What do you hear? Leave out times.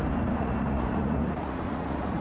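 City street traffic: a steady rush of road noise from passing cars with a low engine hum.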